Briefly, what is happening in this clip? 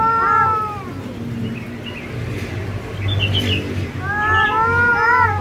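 Two cats in a face-off yowling at each other: about four drawn-out, wavering caterwauls.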